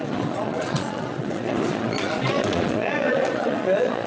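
Indistinct voices of people around a wrestling mat, with one sharp thump about two and a half seconds in.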